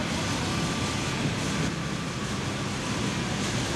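Wind buffeting the microphone: a steady rushing noise with a flickering low rumble.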